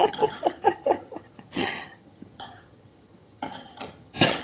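A toddler working at a cabinet door hinge with a screwdriver: a quick run of short squeaks in the first second, a few soft rustles, then one sharp knock near the end.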